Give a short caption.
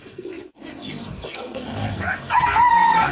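Free-ranging farmyard chickens.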